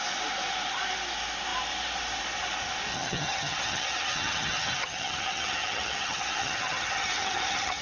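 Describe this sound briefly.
Steam locomotive standing and blowing off steam.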